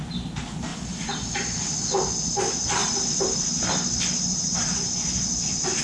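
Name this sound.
insect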